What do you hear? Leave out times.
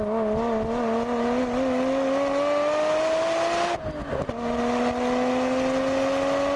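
Nissan Skyline GT-R R33 V-Spec's twin-turbo RB26DETT inline-six running under full throttle, fitted with N1 turbos. It climbs in pitch through the gears.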